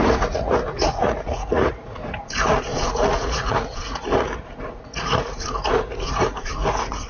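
Pieces of ice being bitten and chewed close to the microphone: a run of loud, irregular crunches.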